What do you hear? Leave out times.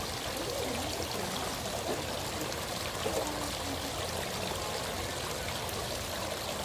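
Small waterfall spilling over rocks into a koi pond: steady trickling and splashing water.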